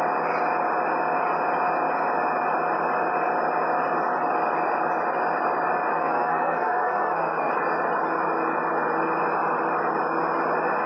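Steady machinery noise, a constant even rushing with a few faint steady whine tones and no change in level.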